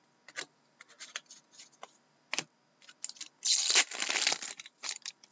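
Trading cards being handled with scattered light clicks and rustles, then a foil trading-card pack wrapper torn open and crinkled for about a second, the loudest part, a little past halfway, followed by a few more light clicks.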